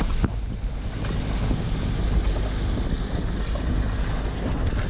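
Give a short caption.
Motorboat running under way across the water, its low engine drone mixed with heavy wind buffeting on the microphone and the rush of water.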